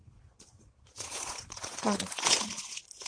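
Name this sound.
packaging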